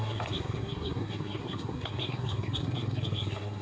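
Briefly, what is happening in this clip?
A group of ducklings peeping.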